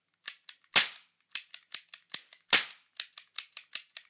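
Toy cap-gun revolver being fired with the trigger pulled rapidly: two loud cap bangs about a second and three-quarters apart. Between and after them comes a quick run of smaller sharp clicks, about five a second, where the gun clicks without a loud bang.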